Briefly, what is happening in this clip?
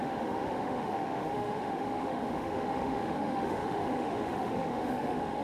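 Docklands Light Railway train running at steady speed, heard from inside the car: a constant rumble of wheels on rail with a steady whine over it.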